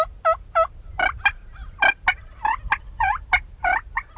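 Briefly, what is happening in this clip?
Merriam's wild turkeys calling.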